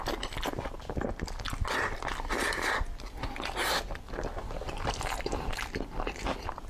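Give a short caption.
Close-miked eating of braised chicken wings and rice: wet chewing, biting and crunching.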